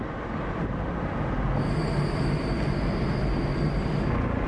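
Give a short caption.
A car driving, its engine and road noise a steady rumble heard from inside the car.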